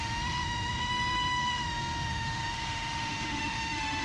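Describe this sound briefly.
FPV racing drone's brushless motors and propellers whining steadily in flight, heard from the drone's own onboard camera, with a low rushing noise beneath.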